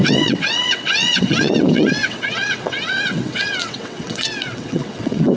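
A bird calling a long series of short, nasal, arched notes, about four or five a second, that slow and lengthen toward a final drawn-out falling note about four seconds in. Low rumbles come through about one and a half seconds in and again near the end, loudest of all.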